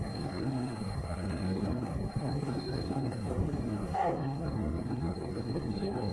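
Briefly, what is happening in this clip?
NIR 111 Class diesel locomotive's EMD two-stroke engine running steadily as the loco creeps along with a rake of ballast hoppers, with a thin high whine over the engine throb.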